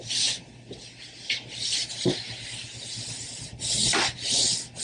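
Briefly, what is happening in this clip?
Philips STE3170 standing garment steamer's plate rubbing over a denim dress during steaming: faint, irregular swishing and rubbing strokes.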